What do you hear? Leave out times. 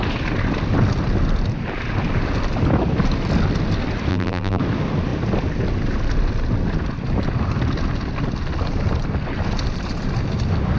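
Wind blasting over an action camera's microphone on a mountain bike descending a dirt trail at speed.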